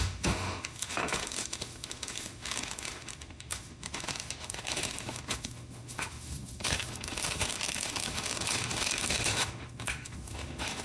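A few last pounding thuds on the chicken thighs being flattened, then crinkling and rustling of plastic as it is handled and pulled at.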